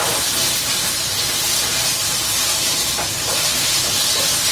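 Strips of beef steak searing in hot oil in a frying pan on high heat, sizzling steadily as they are stirred with a spatula.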